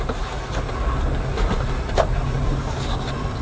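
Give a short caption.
Steady low rumble of a vehicle.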